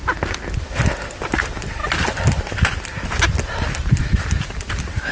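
A hiker's footsteps on a wet dirt forest trail: a loose walking rhythm of soft knocks and scuffs.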